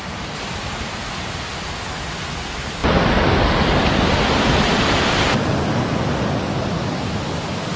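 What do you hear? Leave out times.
A mountain stream rushing over rocks.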